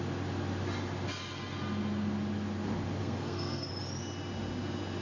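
Steady machine-shop noise from a CNC milling machine: a low running hum with faint high-pitched squeals and a short rattle about one and a half seconds in.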